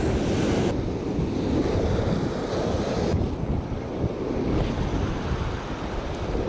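Ocean surf washing in and breaking close by, with wind buffeting the camera microphone.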